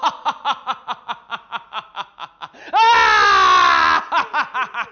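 One person's loud staccato laughter, a rapid run of 'ha-ha-ha' pulses about seven a second, broken about three seconds in by a long drawn-out cry, then laughing again.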